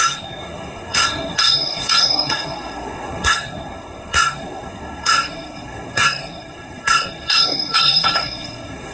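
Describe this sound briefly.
Hand hammer striking a rail spike on a steel anvil.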